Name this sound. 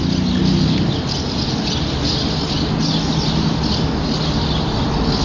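birds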